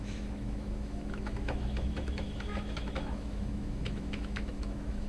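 Computer keyboard keys typed in a quick run for about two seconds, then a few more keystrokes after a short pause, as a password is entered. A steady low hum sits underneath.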